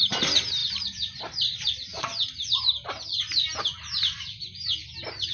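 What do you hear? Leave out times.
Freshwater mussel shells clacking against each other and the metal basin, with water sloshing, as a hand stirs and washes them.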